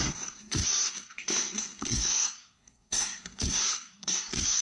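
Cordless power drill driving fasteners out of a snowmobile engine, running in about seven short bursts with a high whine that rises and falls in pitch, and brief pauses between them.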